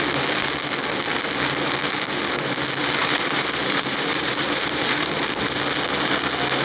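Stick welding (SMAW) arc on a 7018 electrode burning steadily through a fill pass, a continuous dense crackle.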